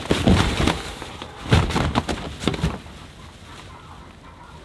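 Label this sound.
duck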